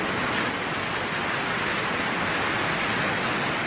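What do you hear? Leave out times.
Freefall wind rushing over the microphone of a skydiver's camera: a loud, steady rush of noise that never lets up.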